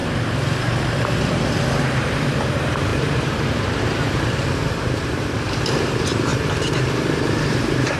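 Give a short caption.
Steady low rumble and hum of background noise.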